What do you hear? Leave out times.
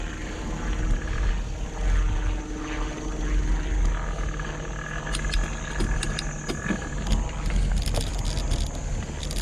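Mountain bike riding on a dirt trail, heard through an action camera: wind buffeting the microphone as a steady rumble, with frequent rattles and clicks from the bike over rough ground.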